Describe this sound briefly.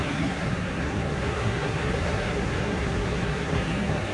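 Steady rushing airflow noise in an engineless glider's cockpit during its landing approach.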